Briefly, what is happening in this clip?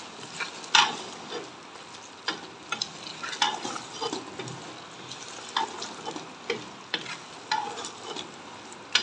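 A wooden spatula stirring mutton and chopped spinach in a pressure cooker pot, scraping and knocking against the metal at irregular intervals, over a steady sizzle of the meat and greens frying in oil.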